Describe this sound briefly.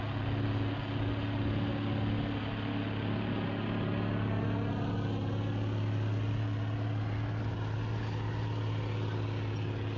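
Steiger Cougar ST280 tractor's six-cylinder diesel engine running steadily under load while pulling a mulch finisher through the soil.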